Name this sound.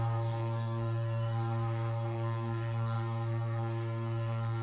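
ship's whistle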